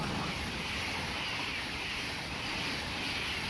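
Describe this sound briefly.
EuroCity passenger train of Swiss coaches passing through the station.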